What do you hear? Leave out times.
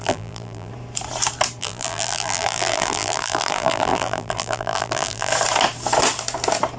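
Clear plastic wrapping crinkling and tearing as fingers and fingernails pick at it and peel it off a plastic toy beauty-set case: irregular crackles and clicks in spurts with short lulls.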